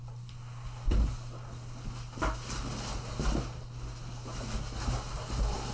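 Handling noise as items are moved and set down: one solid thump about a second in, then a few lighter knocks and rustles, over a steady low hum.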